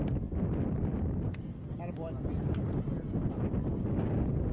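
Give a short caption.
Wind buffeting the microphone, a steady low rumble throughout.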